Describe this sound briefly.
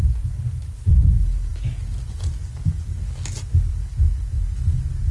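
Kittens scampering and pouncing on a blanket-covered floor: soft paw thumps and light scratchy clicks over a low rumble.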